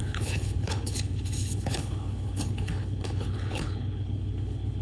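Topps Fire baseball cards being handled and turned over in the hands: faint rustling of card stock with a few sharp little clicks as the cards slide against each other.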